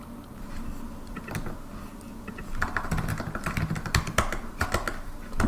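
Typing on a computer keyboard: scattered key clicks, sparse at first and coming more often from about two and a half seconds in.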